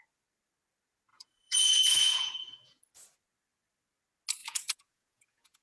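A sharp knock with a short ringing tone about two seconds in, then four quick computer keyboard keystrokes near the end, typing a short command.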